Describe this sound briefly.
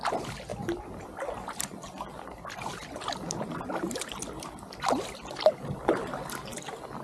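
Double-bladed kayak paddle strokes: the blades dip and pull through calm lake water, with irregular small splashes and drips.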